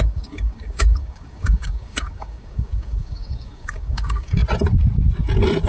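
Small metal Trabant carburettor parts clicking and clinking against each other as they are fitted back together by hand, with a denser stretch of handling noise around four and a half seconds in.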